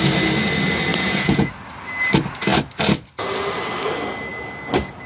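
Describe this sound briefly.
Cordless drill-driver whirring as it drives a screw through the cab roof to fix a cab light.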